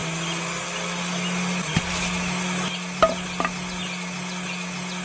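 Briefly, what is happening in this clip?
Small electric motor of a miniature homemade cut-off saw running steadily, its pitch sagging and a higher grinding hiss joining in as the spinning disc cuts through thin green sticks.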